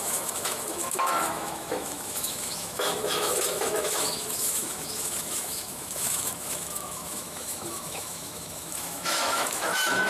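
Sika deer feeding on leafy branches: bursts of rustling leaves and twigs with some clatter, the loudest about nine and a half seconds in, with a few faint bird chirps.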